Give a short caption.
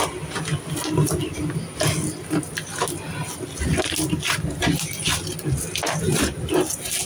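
Pink glitter slime with water beads mixed in, kneaded and stretched by hand: faint, irregular sticky clicks and crackles.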